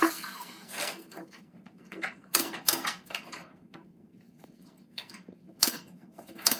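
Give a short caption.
Pneumatic nail gun firing nails into pine boards: sharp cracking shots, some single and some in quick runs of several, at irregular spacing.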